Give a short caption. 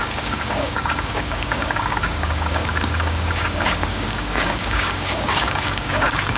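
Newborn Siberian husky puppies squirming in their litter, making small high squeaks and clicks.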